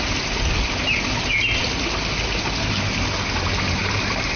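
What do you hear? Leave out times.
Water trickling steadily, with a few short bird chirps now and then.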